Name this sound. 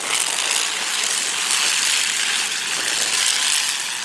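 demolition derby car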